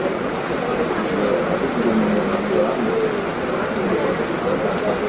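Heavy rain falling steadily on paving, lawn and trees, a dense, even hiss with no pauses.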